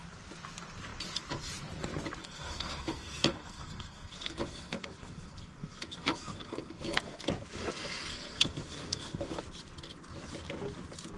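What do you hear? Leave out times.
Irregular small clicks, taps and rustles of a corrugated plastic wire loom and wiring harness being handled and pressed into place against the car's sheet-metal floor.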